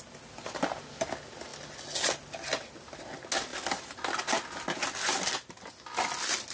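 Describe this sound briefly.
Cardboard blind box being handled and opened with scattered sharp clicks and taps.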